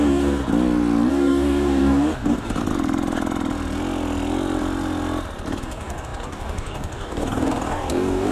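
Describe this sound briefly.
Two-stroke dirt bike engine under constant throttle work, its pitch rising and falling as the throttle is opened and closed.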